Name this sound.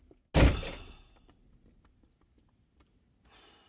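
car door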